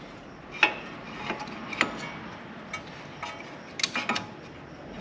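Irregular light metallic clicks and clinks of a disc brake caliper and pads being handled and fitted, with a quick cluster of three about three and a half seconds in.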